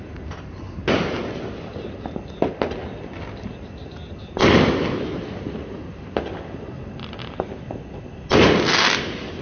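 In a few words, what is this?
fireworks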